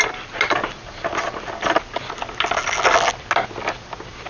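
Irregular light metal clicks and taps as the cast metal valve cover of a Honda EU2000i generator engine is handled and seated back onto the cylinder head, with a brief scrape about three seconds in.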